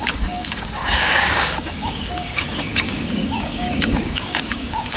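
Close-up eating sounds: chewing and lip smacks, with chopsticks clicking against a ceramic bowl of rice and chicken feet, and a short hissy slurp about a second in. A faint short chirp repeats about once a second behind it.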